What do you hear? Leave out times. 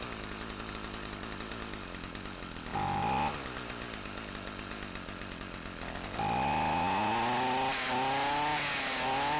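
Stihl FS45C string trimmer's small two-stroke engine being pull-started: about nine short pulls, each firing briefly.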